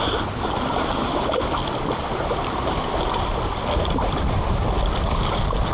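Water lapping softly against a small fishing boat, with a low wind rumble on the microphone that grows toward the end and a few faint ticks of rod and line handling.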